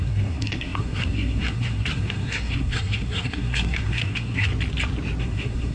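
Close-up chewing of asparagus spears: a run of small crisp clicks and crunches, two or three a second, over a low steady hum.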